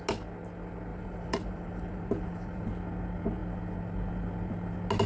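Plastic spatula working dal in a nonstick pan: a few sharp knocks of the spatula against the pan, with a quick double knock near the end, over a steady low hum.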